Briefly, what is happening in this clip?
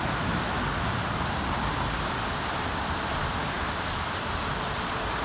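Steady rain falling, an even hiss.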